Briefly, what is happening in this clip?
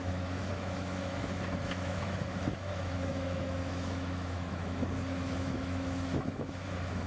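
Diesel engines of large hydraulic excavators running steadily under load while digging and loading rock, the pitch shifting a little as the hydraulics work. Scattered sharp knocks from the digging and dumping of rock come through over the engine sound.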